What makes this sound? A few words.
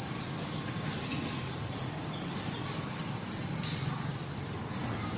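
insect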